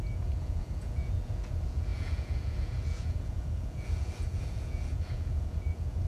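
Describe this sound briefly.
Steady low rumble of a spacecraft interior's ambient hum.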